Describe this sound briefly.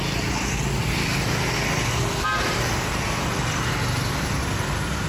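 Steady low motor rumble with a faint outdoor hiss.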